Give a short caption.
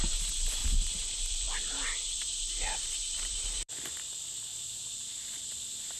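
Steady high-pitched drone of summer insects in the woods.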